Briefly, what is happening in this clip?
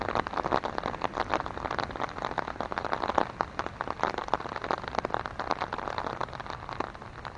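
Rain pattering steadily on an umbrella overhead, a dense, even drumming of drops.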